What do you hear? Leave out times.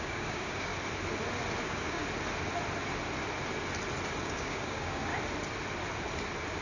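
Steady rain falling on a wet tiled rooftop, an even hiss with scattered ticks of single drops.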